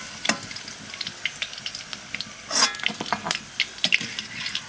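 Jackfruit and potato pieces frying in hot mustard oil in a kadhai: a steady sizzle with scattered crackles and pops, a couple of them louder.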